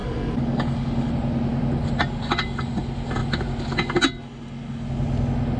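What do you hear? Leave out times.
Farm machinery engine idling steadily, with sharp metal clinks and knocks from a three-point quick-attach hitch being fitted.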